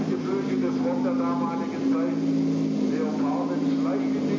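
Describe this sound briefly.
Steady engine drone of a 1:8 scale radio-controlled Leopard 2A4 model tank driving over rough ground, its pitch wavering slightly.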